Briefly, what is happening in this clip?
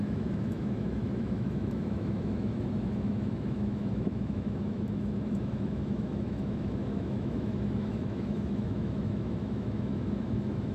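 Steady cabin noise of a jet airliner in cruise: the rush of airflow and the turbofan engines, with a steady low hum.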